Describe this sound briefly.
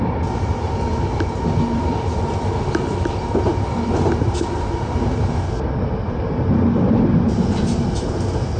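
London Underground 1972 Stock train heard from on board, running with a steady low rumble and scattered clicks from the wheels on the rails.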